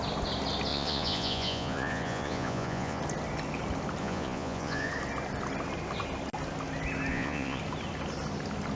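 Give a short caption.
Outdoor garden ambience with a steady low hum, with small birds calling.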